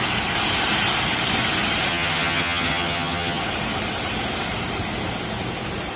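Milk poured into a hot pan of ghee-roasted moong dal and semolina, sizzling with a steady hiss that slowly eases and then drops away sharply near the end.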